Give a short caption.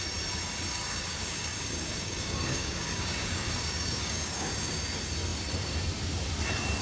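A freight train's steel wheels screeching as the salt cars roll over a switch: several high squeal tones held steadily throughout.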